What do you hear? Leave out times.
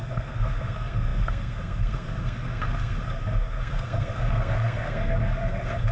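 Steady wind buffeting the microphone over the rush of water along the hull of a heeled racing yacht under sail.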